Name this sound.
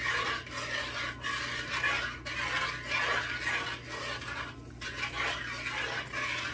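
spoon stirring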